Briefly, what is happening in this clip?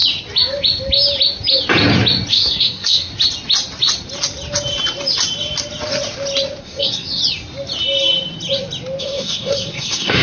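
Small birds chirping in rapid, continuous calls, with clicks and clacks from manual hedge shears cutting a bush.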